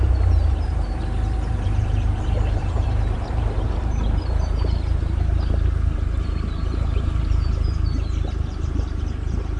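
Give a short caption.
Small boat's outboard motor running at low speed as the boat moves along.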